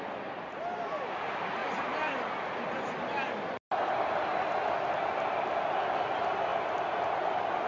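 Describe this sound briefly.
Loud, steady roar of a large football stadium crowd cheering.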